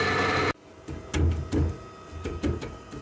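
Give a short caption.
Small metal lathe running.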